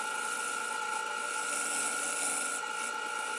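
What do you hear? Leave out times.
Grizzly wood lathe running with a steady whine while a turning tool cuts the spinning aromatic cedar blank, the cuts coming as hissing swells several times over.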